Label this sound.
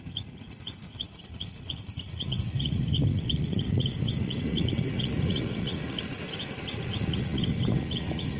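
insects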